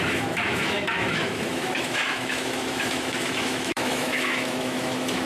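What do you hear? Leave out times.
Metal spatula scraping and clanking against a steel wok, stirring and scooping fried rice in short repeated strokes, over a steady low hum.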